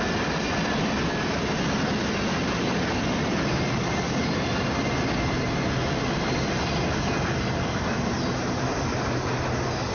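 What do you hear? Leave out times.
Freight train of loaded flatcars rolling past at close range: a steady, loud rumble of steel wheels on the rails.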